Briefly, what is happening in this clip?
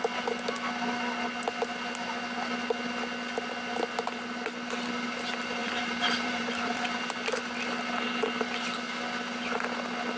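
Scattered clicks and taps of a smartphone's plastic and metal parts being handled and pressed together while it is reassembled.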